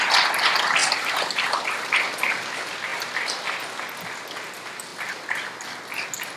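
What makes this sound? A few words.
applause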